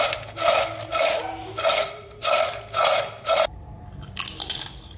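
Fried breadfruit chips shaken and tossed in a metal pot to coat them with chili salt: seven rhythmic rattling swishes, about one every 0.6 s, then a few softer clicks of the chips settling.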